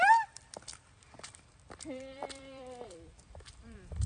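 A woman's voice: a short, loud rising-and-falling whoop right at the start, then one long sung note held for about a second, from about two seconds in.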